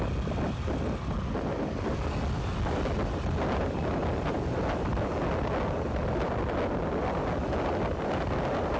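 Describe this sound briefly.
Wind rushing and buffeting on the microphone of a moving Suzuki Access 125 scooter as it gathers speed, with the scooter's running and road noise underneath. Loud and steady throughout.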